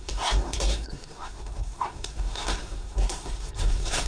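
Clear plastic shrink wrap being pulled and torn off a trading card hobby box by hand: a string of short crinkling rustles, over a faint steady low hum.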